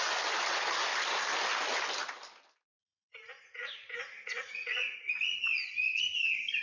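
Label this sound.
birdsong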